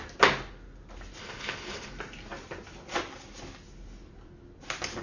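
Paper rustling as a booklet and loose printed letter sheets are handled and leafed through, with a sharp crackle about half a second in and a few fainter rustles after.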